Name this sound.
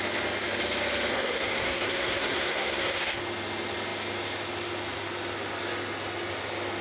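drum sander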